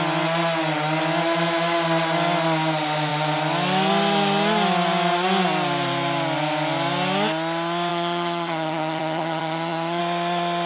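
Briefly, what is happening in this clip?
Stihl MS261 C two-stroke chainsaw at full throttle cutting through a log, its engine pitch dipping and recovering as the chain bites under load.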